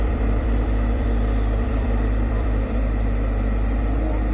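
Tata Hitachi crawler excavator's diesel engine running steadily, a constant low hum.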